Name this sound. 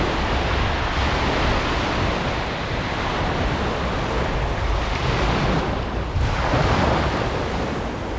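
surf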